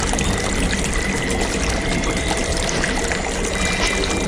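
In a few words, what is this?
water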